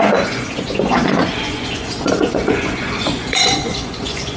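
A measuring spoon and kitchen dishes clinking and knocking while seasonings are measured out: a series of separate short clinks, the sharpest about three and a half seconds in.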